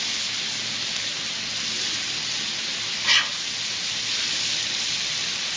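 Redfish fillets blackening in a very hot pan with butter: a steady sizzle. Two brief sharp sounds cut through it, about three seconds in and again near the end.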